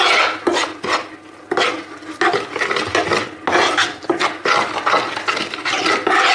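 Metal spoon stirring and scraping a thick sauce of chopped herbs, ground spices and oil around a frying pan, in a run of short, irregular scrapes.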